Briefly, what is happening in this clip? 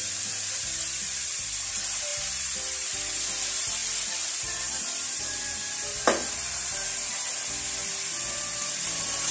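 Grated green papaya sizzling in a hot pot over sautéed onion, garlic and ginger.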